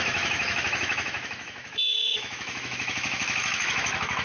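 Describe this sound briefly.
Mahindra Arjun Ultra 555 DI tractor's diesel engine running steadily while it pulls a rotary tiller through dry soil.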